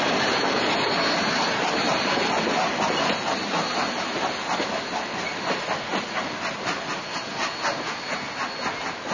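Steam-hauled passenger train rolling away, its wheels clicking over the rail joints at about three beats a second and fading as it goes.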